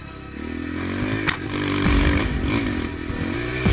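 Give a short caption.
A 250cc racing quad's engine heard from an onboard camera, revving up and down as the throttle is closed and opened.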